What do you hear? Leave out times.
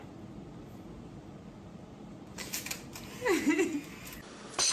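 A woman's excited squealing cry.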